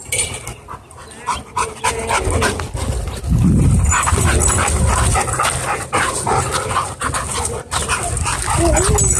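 Dogs panting and scuffling close by, with a short whine near the end. From about three and a half seconds in, a heavy low rumble on the microphone is the loudest sound.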